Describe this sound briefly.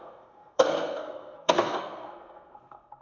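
Balls rolling and clattering down a handmade wooden wave track, a dense rattle of knocks against the wood. It comes in a series of runs, each starting suddenly and dying away.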